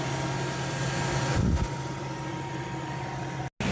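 A steady low hum of background machinery or ventilation, with one brief low thump about one and a half seconds in. The sound cuts out completely for a moment near the end.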